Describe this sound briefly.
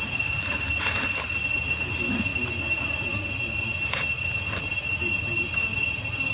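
Insects droning steadily in one high, even tone, with a few faint clicks scattered through.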